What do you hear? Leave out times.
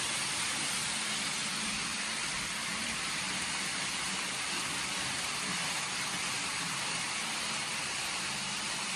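Kato N gauge Shinkansen model trains running on the layout's track: a steady whirring hiss of small motors and wheels on rail that swells and eases a few times as the trains move about.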